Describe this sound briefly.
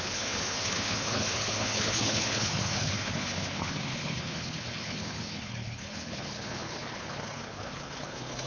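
Small quad bike engines running and revving on a dirt track, rising and falling in pitch.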